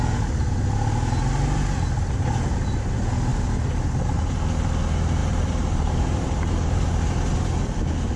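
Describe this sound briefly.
BMW R 1200 C boxer-twin motorcycle engine and exhaust running under way at cruising speed.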